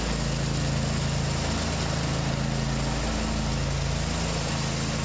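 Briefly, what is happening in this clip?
Gas-powered pressure washer engine running steadily under load, with the even hiss of water spraying from a rotary surface cleaner onto concrete.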